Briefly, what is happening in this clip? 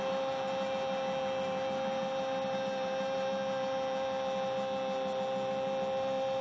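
Football commentator's long, held goal cry, one unbroken "goooool" on a steady pitch, over the stadium crowd cheering.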